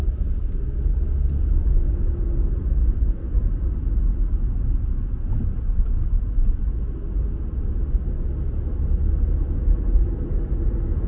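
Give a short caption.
Car being driven on the road: a steady low rumble of tyre and engine noise.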